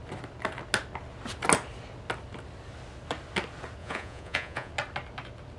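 Small plastic Littlest Pet Shop figures clicking and tapping against a plastic toy waterpark playset as they are handled, a scatter of light irregular taps.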